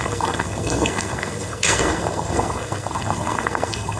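Thick egg curry boiling in a kadai, its bubbles popping and plopping steadily. A single sharp clack about two seconds in.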